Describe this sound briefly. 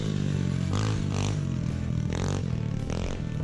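SSR 125 pit bike's single-cylinder four-stroke engine revving up and down as it is ridden around, its pitch rising and falling.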